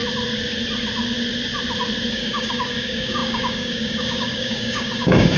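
Steady insect chorus, a buzzing drone with a short chirp repeating about twice a second. Near the end, a climber coming off the boulder lands with a loud thud, followed by a smaller thud.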